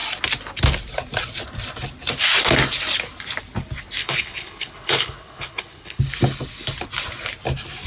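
Scraps of paper and card rustling and sliding as they are picked up, handled and laid onto a paper journal page, with scattered light taps. The loudest rustle comes about two seconds in.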